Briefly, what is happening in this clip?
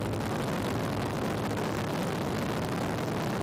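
A steady, deep rumble of noise with a faint low hum, unchanging throughout.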